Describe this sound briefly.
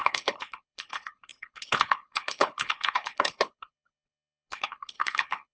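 Computer keyboard typing in quick runs of keystrokes separated by short pauses.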